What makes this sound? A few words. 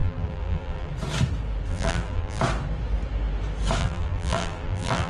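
knife chopping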